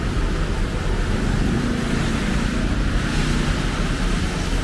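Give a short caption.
Steady road traffic noise: car engines and tyres on a busy city street, a continuous low hum with no single event standing out.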